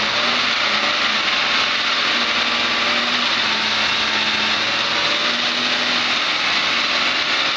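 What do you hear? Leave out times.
2010 Audi Q5 running on a lift in gear, its drivetrain turning the front wheel freely in the air: a steady engine and driveline running noise with a faint hum that wavers slightly in pitch.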